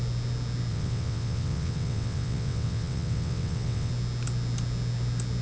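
Steady low electrical hum with a faint hiss underneath, and a few faint ticks near the end.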